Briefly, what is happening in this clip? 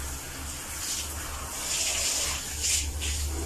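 Water from a handheld shower head spraying and splashing onto a small dog standing in a plastic bucket.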